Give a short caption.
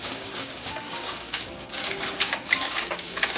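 Aluminium foil crinkling and a foil-covered roasting pan scraping and knocking as it is slid onto a metal oven rack, in a string of short crinkles and clicks.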